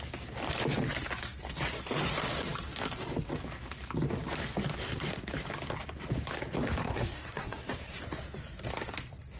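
Padded kraft-paper mailer envelopes crinkling and rustling as they are handled, pulled from a box and opened. The crinkling comes in irregular handfuls and grows quieter near the end.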